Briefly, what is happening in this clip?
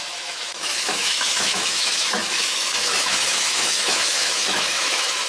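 Chopped young onions frying in oil in an enamel pot, sizzling steadily while being stirred with a wooden spoon.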